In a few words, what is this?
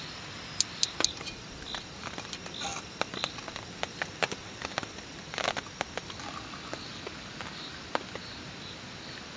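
insects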